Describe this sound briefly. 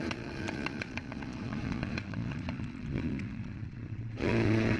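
Pit bike's small single-cylinder four-stroke engine under riding load, revving up through the gears again and again and dropping back between runs. A steady rushing noise of wind and tyres runs along with it.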